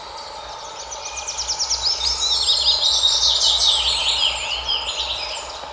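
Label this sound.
songbird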